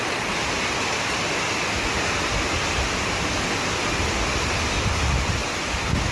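Heavy rain pouring down in a steady hiss, with low rumbles of wind on the microphone in the second half.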